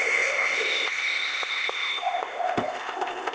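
A high, steady signal tone held for about two seconds from just after the start, stopping the wrestling action. Crowd voices and a few sharp claps sound around it.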